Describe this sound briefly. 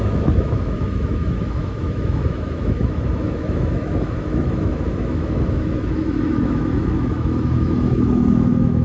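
Yamaha motorcycle cruising steadily at about 45 km/h: engine running under a dense wash of wind and road noise, with a thin steady whine over it.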